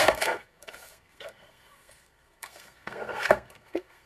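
A Tonic Studios paper trimmer cutting a strip off a cardstock panel: a short rasping slice as the blade runs along the rail right at the start, then a longer stretch of paper and card scraping and sliding as the panel is handled, about three seconds in.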